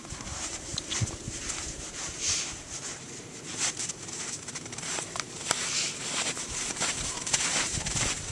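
Footsteps crunching through snow, an uneven run of crisp steps that gets a little busier in the second half.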